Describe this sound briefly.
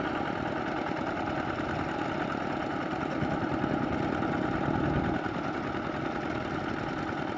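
Kubota RT120 walking tractor's single-cylinder diesel engine running steadily as it drives its cage wheels through paddy mud, with a diesel knock.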